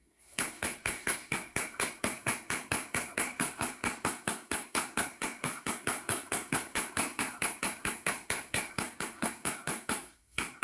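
Rapid, evenly spaced hard taps, about four a second, with a short pause near the end before they resume.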